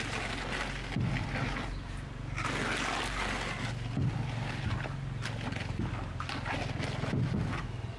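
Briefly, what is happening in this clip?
Wooden hand float scraping and swishing over wet concrete in repeated irregular strokes, smoothing the surface of a freshly poured floor slab.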